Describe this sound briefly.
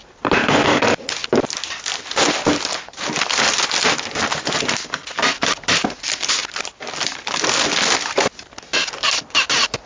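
Plastic sheeting being peeled off and crumpled as a cured resin-and-elm board is freed from its mould: irregular crinkling, tearing rustles, with a few sharp knocks.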